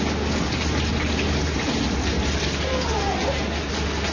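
Dry onion skins crackling and rustling as red onions are peeled by hand over a steel bowl: a steady run of small, quick clicks.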